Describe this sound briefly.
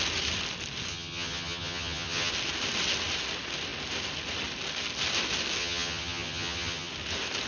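Very heavy rain pounding on a car's windshield and roof, heard from inside the car.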